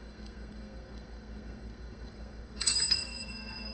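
Chrome desk service bell struck once by a cat, giving a single bright ding about three quarters of the way in that rings on and fades over about a second.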